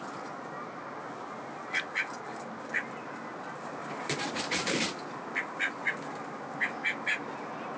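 White domestic ducks giving short, soft quacks in little groups of two or three. About four and a half seconds in, a quick run of wing flaps comes with one louder quack.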